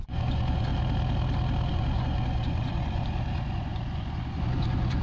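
A pickup truck's engine idling steadily, coming in abruptly just after a brief dropout.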